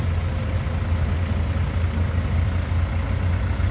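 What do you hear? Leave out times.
Tractor engines running at low speed as a line of tractors passes slowly, one after another, with a steady low hum.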